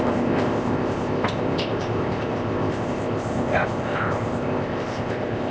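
Steady hiss with a constant low hum under it, and a few faint clicks.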